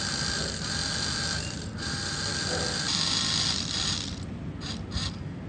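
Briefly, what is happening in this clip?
Small electric motors whining steadily as a miniature model chaff cutter runs, with a mechanical whirr and rattle from its belt-driven flywheel and gears. The pitch and loudness shift abruptly several times.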